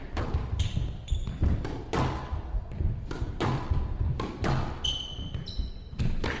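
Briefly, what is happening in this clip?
Squash rally.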